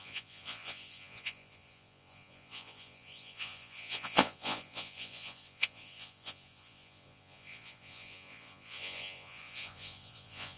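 Scattered rustles, clicks and knocks of fishing gear and a backpack being handled on grass, the loudest a sharp cluster of knocks about four seconds in, over a low steady hum.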